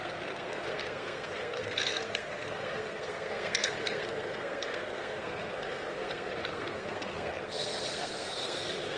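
Ice clinking faintly in a mixing glass as a cocktail is stirred with a bar spoon, a few light clinks over a steady hall background. Near the end comes a hiss lasting about two seconds.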